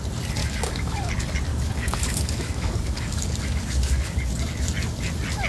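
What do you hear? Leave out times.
A flock of mallards quacking and calling, many short calls dropping in pitch, mixed with frequent short clicks and taps. A low rumble runs underneath.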